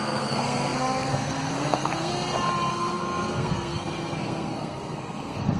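Electric motor and propeller of an RC microlight trike model in flight: a steady whine that climbs in pitch about one and a half seconds in and then holds.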